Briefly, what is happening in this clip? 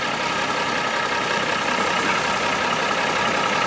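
Mercedes-Benz Unimog engine working steadily under load as the truck crawls up a steep off-road slope.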